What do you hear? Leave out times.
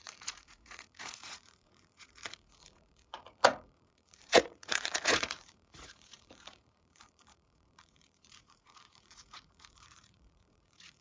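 Purple slime being squeezed and pulled by hand.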